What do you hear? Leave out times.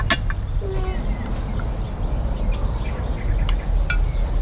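Metal utensils clinking and scraping on aluminium cookware.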